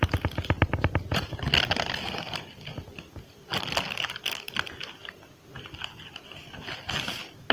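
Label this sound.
scraping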